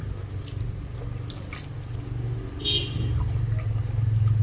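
A metal fork stirring and twirling sauced spaghetti in a metal pan: wet squelching with scattered clicks and scrapes, and a brief metallic ring of the fork against the pan about three seconds in, over a low steady hum.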